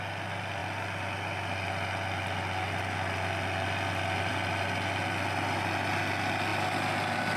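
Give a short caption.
John Deere 6620 tractor's six-cylinder diesel engine running steadily under load while pulling a three-furrow plough.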